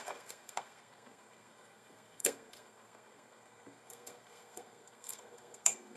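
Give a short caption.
Scattered clicks and taps of hands pressing tape over a gas furnace's access-door switch.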